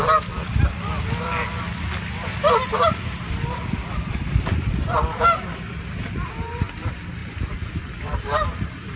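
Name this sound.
goose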